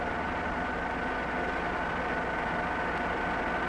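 Vertical boring mill running, a steady mechanical hum with a constant whine over it.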